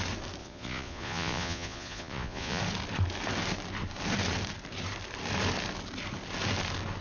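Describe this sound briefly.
Loose gym chalk powder and clumps squeezed and crumbled between bare hands.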